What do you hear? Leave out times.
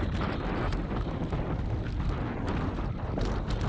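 Wind buffeting the microphone of a mountain bike's action camera as it descends a rocky dirt trail at speed, a heavy steady rumble. Over it, the bike rattles and clatters, with its knobby tyres crunching over loose stones in many short knocks.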